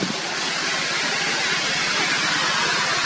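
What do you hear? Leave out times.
Steady outdoor background noise that grows slowly louder.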